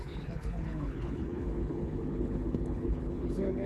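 Car cabin noise while driving: a low road and engine rumble with a steady engine hum.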